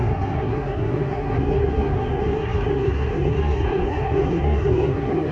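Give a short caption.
British Rail Class 310 electric multiple unit running along the line, with a continuous rumble and a steady electric motor and gear whine that slowly rises in pitch as the train gathers speed.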